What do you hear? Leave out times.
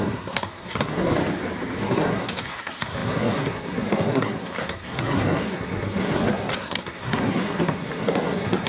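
Skateboards rolling back and forth across a wooden mini ramp.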